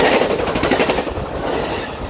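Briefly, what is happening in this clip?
Amtrak Pacific Surfliner passenger train passing close by at speed: wheels rumbling and clattering on the rails under a rush of noise. It swells and eases several times as the bilevel cars go by.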